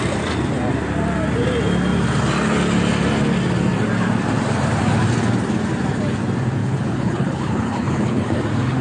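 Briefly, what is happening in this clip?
Street traffic: motor engines running steadily.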